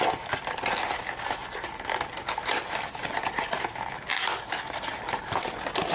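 Pink paperboard perfume box being torn open by hand: a run of quick, irregular rips and crackles as the card tears and crinkles.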